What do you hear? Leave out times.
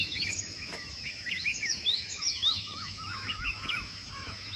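A chorus of many birds chirping and calling, with short quick notes overlapping throughout and a steady high whine underneath.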